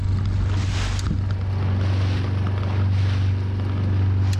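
A fishing boat's motor running steadily at trolling speed, a low even hum. Gusts of wind hit the microphone, and there is a sharp click about four seconds in.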